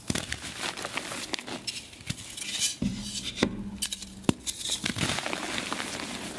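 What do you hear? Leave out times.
Reformed gym chalk being crushed and crumbled: a run of crisp crunches and crackles broken by sharp clicks and clinks against a hard dish.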